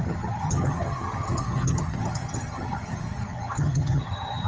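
A few scattered clicks of a computer mouse and keyboard, spaced a second or two apart, over a steady low electrical hum.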